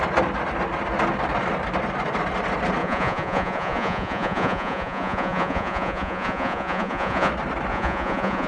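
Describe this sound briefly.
A steady mechanical running noise, a motor with rushing air.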